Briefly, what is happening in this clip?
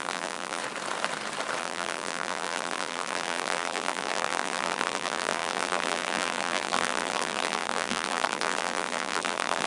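Steady rain falling on surfaces.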